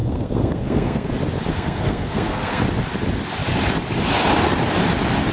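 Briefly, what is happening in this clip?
Small sea waves breaking and washing up the sand at the water's edge, over a heavy low rumble of wind on the microphone.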